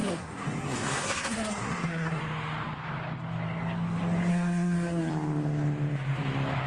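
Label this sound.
race car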